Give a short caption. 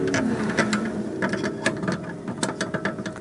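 Hand ratchet or torque wrench clicking in irregular runs as a bolt is wrenched on the differential.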